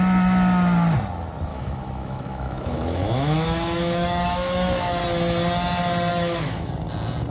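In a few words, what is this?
chainsaw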